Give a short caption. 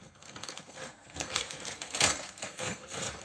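Gift wrapping paper being torn and crackled by hand as presents are unwrapped, in irregular rips and rustles.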